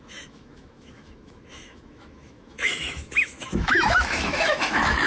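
A puppy's short, high-pitched yips and whines, starting about two and a half seconds in after a quiet start.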